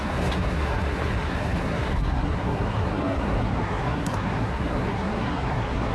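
Steady outdoor city noise: a low, continuous rumble of distant road traffic.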